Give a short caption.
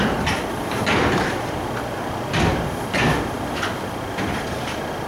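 A series of about six sharp knocks and clunks at irregular intervals, like doors or cabinets being opened and shut.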